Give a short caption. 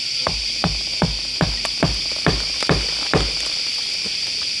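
Back of a steel hatchet hammering wooden pegs into a tree trunk.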